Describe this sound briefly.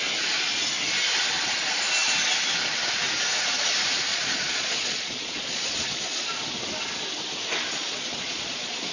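CNC profile machining center cutting an aluminium extrusion with a disc saw blade on its spindle: a loud, continuous high-pitched cutting hiss with a faint steady whine, dipping briefly a few times as the cut changes.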